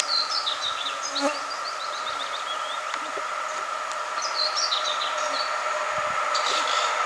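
Steady high hum of an approaching EU07 electric locomotive and its intermodal train, still far off and growing slowly louder. Birds chirp over it about half a second in and again about four and a half seconds in.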